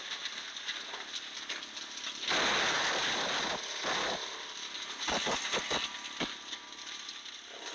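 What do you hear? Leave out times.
Wood chipper chewing up branches: a steady engine running.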